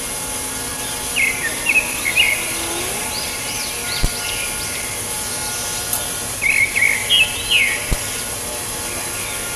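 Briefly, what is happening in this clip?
Steady hiss of a large gas heating torch flame heating a steel pipe for bending. Small birds break in several times with short bursts of quick, high chirps, the loudest sounds present.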